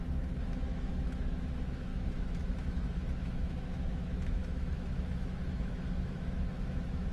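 A Ford car's engine and road noise while cruising steadily, a constant low hum.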